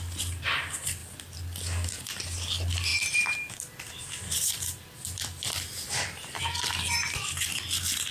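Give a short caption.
Football trading cards being handled over a card binder: crinkling of the plastic sleeve pages and short clicks and rustles as cards are slid and shuffled.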